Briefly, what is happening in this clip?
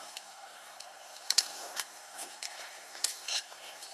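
Climbing gear and moves in a granite chimney: irregular sharp clicks of metal hardware and short scuffs against rock.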